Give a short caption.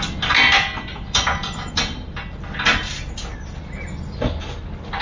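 Spanner working the bolts on a bullbar's mounting bracket: irregular metallic clicks and scrapes.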